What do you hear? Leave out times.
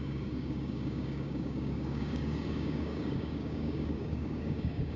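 Komatsu crawler bulldozer's diesel engine working under load as the dozer pushes a pile of burned ash and debris, growing louder as it comes closer.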